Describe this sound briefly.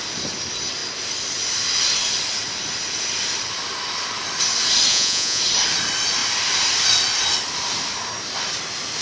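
Double-stack intermodal train's wheels squealing against the rails as the cars round the curves, over the steady rolling noise of the train.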